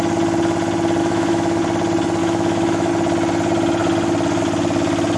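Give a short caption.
Old 8 hp diesel engine running steadily while driving a rice mill, a constant loud hum.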